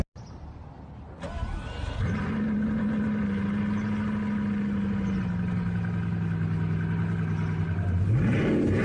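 Car engine running at a steady idle hum that comes in about two seconds in, then revving near the end with its pitch rising and falling.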